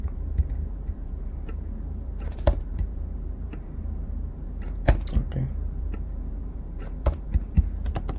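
Computer keyboard typing: scattered, irregular keystrokes and clicks, a few sharper ones standing out, over a steady low hum.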